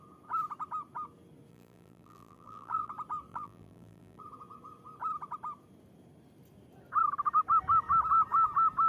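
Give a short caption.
Zebra dove (perkutut) singing.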